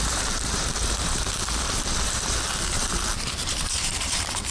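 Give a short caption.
Water poured into a steel wok of raw pork ribs and vegetables: a steady splashing hiss that deepens as the wok fills. In the later part a lower rumble with scattered clicks and taps.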